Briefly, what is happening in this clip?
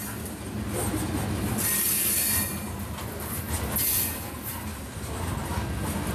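Freight train of covered hopper cars rolling past at close range: a steady low rumble of wheels on the rails, broken by several bursts of high-pitched wheel squeal.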